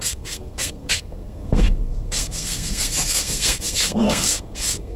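A hand brush scrubbing caked dirt off a battery case in short strokes, quickening about two seconds in, with one knock just before.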